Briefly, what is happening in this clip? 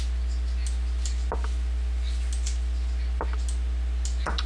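Computer mouse clicking: about nine short, sharp clicks at irregular intervals, some in quick pairs, over a steady low hum.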